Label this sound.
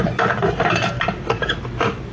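screwdriver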